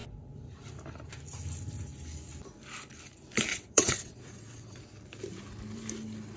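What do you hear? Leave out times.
Kitchen food-prep handling sounds: intermittent rustling and crinkling of plastic packaging, clinks and knocks against a stainless-steel mixing bowl and pans, with a few sharp knocks.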